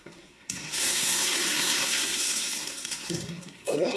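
Wall-mounted urinal flushing. A sudden rush of water starts just under a second in, runs steadily down the bowl, and eases off near the end.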